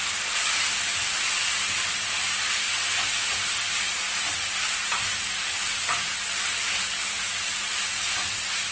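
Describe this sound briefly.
Stir-fried noodles with bell pepper and onion sizzling in a granite-coated frying pan while a wooden spatula stirs and scrapes them, with a few short knocks of the spatula against the pan.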